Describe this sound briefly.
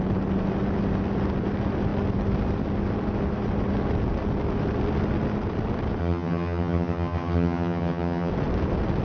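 Formula F1600 open-wheel race car's 1.6-litre four-cylinder engine running hard on track, with wind rushing over the onboard microphone.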